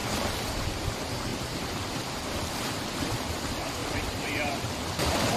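Steady outdoor wind noise, an even rushing hiss with no distinct events, which becomes suddenly louder near the end.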